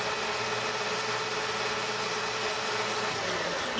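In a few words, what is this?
lathe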